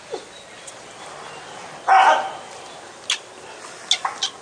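A single short dog bark about two seconds in, followed near the end by a few sharp clicks.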